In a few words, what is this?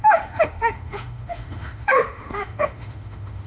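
dog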